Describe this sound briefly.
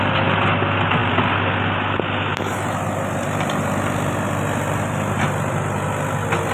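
Mahindra tractor's diesel engine running steadily while it pulls a loaded trolley through mud.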